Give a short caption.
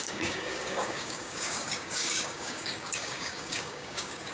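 Steel spoons clinking irregularly against steel bowls and plates, with sipping and eating sounds as sambhar is spooned up and drunk from a steel bowl.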